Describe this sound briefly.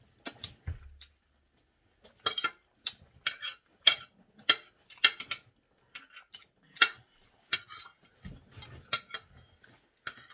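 Metal fork clinking and scraping against a ceramic plate.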